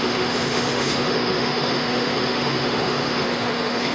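Steady electrical hum with a low, even hiss from the electric hob as a pan of oil heats on it.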